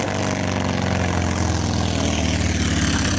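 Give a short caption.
Custom Harley-Davidson Road King bagger's V-twin engine running as the bike rides past, a steady low exhaust note.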